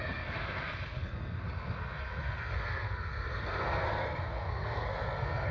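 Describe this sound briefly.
Boeing 767-200 freighter's twin jet engines at takeoff thrust during the takeoff roll.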